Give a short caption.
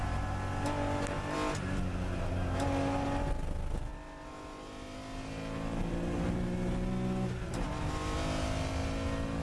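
In-car sound of a first-generation Porsche 911's 2.0-litre air-cooled flat-six under race load.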